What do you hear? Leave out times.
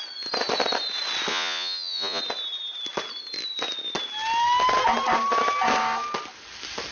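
Fireworks.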